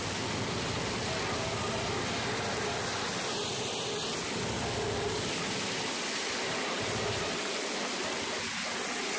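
T-25 tractor's two-cylinder air-cooled diesel running with its cutter-bar mower working through tall grass, heard as a loud, even rush of noise. The engine's low throb weakens in the second half.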